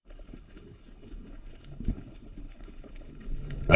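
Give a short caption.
Underwater noise heard through a diving camera's housing.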